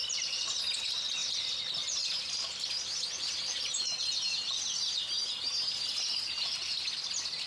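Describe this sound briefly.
A dense chorus of many caged finches chirping and trilling at once, high-pitched and without a break, the calls overlapping so that no single bird stands out.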